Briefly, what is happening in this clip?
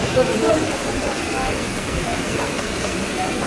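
Steady rushing of a waterfall, with faint voices talking over it now and then.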